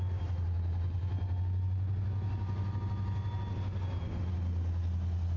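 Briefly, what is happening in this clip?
Diesel freight locomotive working under heavy load, its engine giving a steady deep drone with fainter thin whining tones above it as it hauls a train of loaded hopper cars past.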